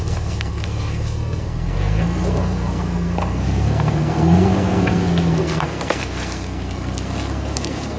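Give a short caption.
Jeep Wrangler TJ engine running at low revs while crawling up a rough trail.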